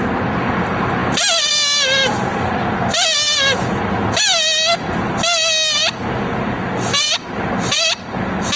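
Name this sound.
straw squeaker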